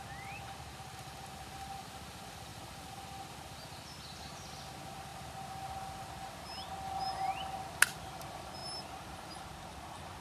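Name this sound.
nail clippers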